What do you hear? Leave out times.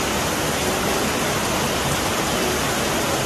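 Heavy rain pouring down, a steady even rush of water.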